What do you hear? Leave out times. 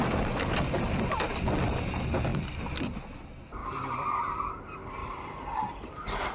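Road crash heard from a dashcam: a dense run of impacts and crunching with tyre skidding. After a cut, an overturned car scrapes and slides along the asphalt on its roof.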